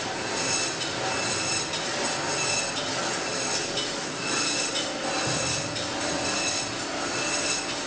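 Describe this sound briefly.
Automatic poultry cut-up line running.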